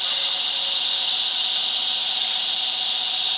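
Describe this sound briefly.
MIC L30 semi-automatic aluminum tube filling and sealing machine running, its electric motor and drive making a loud, steady mechanical noise with a high hiss.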